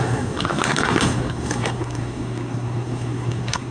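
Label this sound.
bubble wrap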